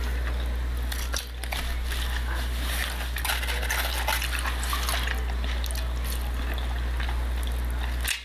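Close-up eating sounds of someone biting and chewing corn, with scattered short clicks, over a steady low hum.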